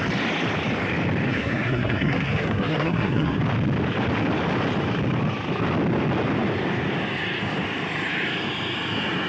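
A helicopter running close by on the ground, a loud, steady rush of rotor and turbine noise. Its downwash is blowing dust and buffeting the microphone.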